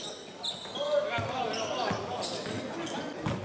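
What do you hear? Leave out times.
Live sound of a basketball game in a gym: a ball bouncing repeatedly on the hardwood court, with voices of players and spectators throughout.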